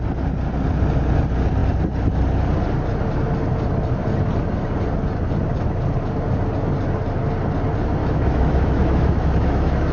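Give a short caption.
WWII jeep's four-cylinder engine running under way, heard from inside the open vehicle together with road noise.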